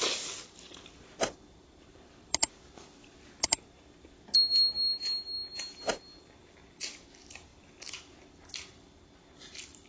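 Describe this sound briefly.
Close-up eating sounds of chow mein noodles: a fork clicking and scraping on a plate many times, noodles slurped in three loud drawn-in swells, and chewing.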